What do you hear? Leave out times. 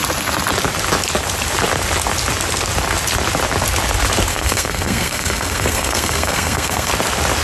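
Steady rain pattering.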